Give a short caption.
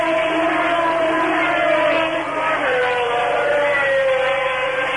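Formula One race cars passing one after another through a corner, several engine notes overlapping. Each note rises and falls as the cars brake, change gear and accelerate away.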